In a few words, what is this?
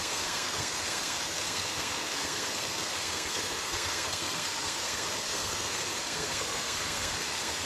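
running water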